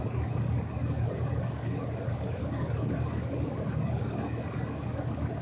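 Combine harvester's diesel engine running steadily with a low hum.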